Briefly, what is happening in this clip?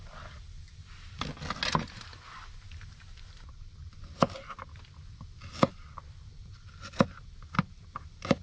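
Hands handling food and utensils, with a couple of louder bumps.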